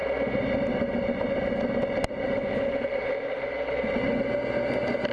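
Niles-Simmons N20MC mill-turn machine cutting a steel crankshaft: a steady machining whine with one strong tone and higher overtones above it, and a brief click about one and a half seconds in.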